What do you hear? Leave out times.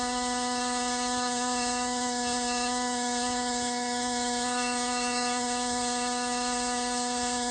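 Air scribe buzzing steadily as its needle chips rock away from a fossil leaf.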